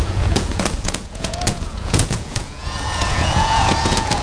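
Fireworks display exploding overhead: a rapid run of sharp bangs over a low rumble. From about halfway through the bangs thin out and high wavering tones come in.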